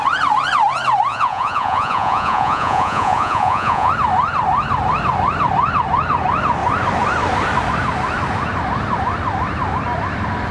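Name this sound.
siren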